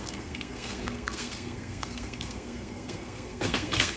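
Monkey grooming a person's hair: faint scattered clicks and crackles of picking through the hair close to the microphone, with a brief louder rustling near the end.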